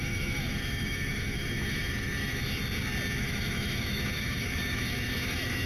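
Cabin noise of a CH-47 Chinook tandem-rotor helicopter in flight: a steady turbine whine and rotor noise that grows gradually louder.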